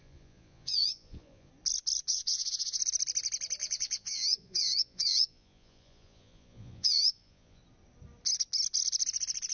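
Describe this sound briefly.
Male olive-backed sunbird (sogon) calling.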